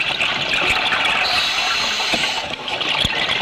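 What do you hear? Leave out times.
Scuba diver breathing through a regulator.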